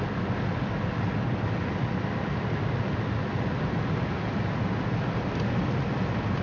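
Steady road noise inside a moving car's cabin, with engine and tyres at cruising speed making a constant low drone.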